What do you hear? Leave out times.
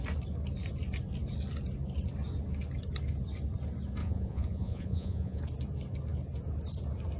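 A cat eating wet cat food off a plate: irregular wet chewing and smacking clicks, over a steady low rumble.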